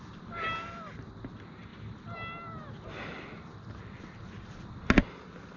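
A domestic cat stuck high in a dead tree meowing twice, each meow about half a second long and dropping in pitch at the end. A sharp knock about four and a half seconds in is the loudest sound.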